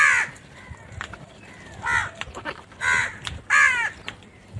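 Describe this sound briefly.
House crows cawing.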